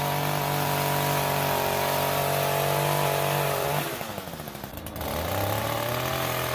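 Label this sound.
pole saw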